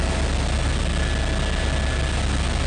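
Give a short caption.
Helicopter in flight heard from inside the cabin: a steady, loud low rotor rumble under a wash of noise.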